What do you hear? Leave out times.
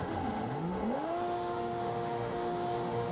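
Jet ski engine pulling a wakeboarder out of the water: the pitch dips.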